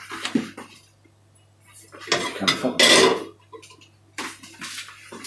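Metal spoon scraping and clinking against a stainless steel wok as chili paste is stirred, in short irregular strokes with the loudest clatter about three seconds in.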